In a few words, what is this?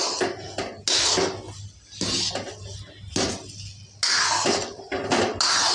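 spatula in pan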